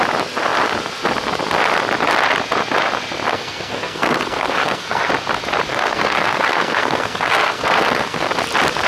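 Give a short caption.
Wind buffeting the microphone of a camera riding on a moving Yamaha motorbike, with the bike's engine running underneath.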